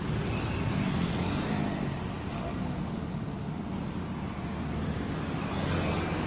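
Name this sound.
road traffic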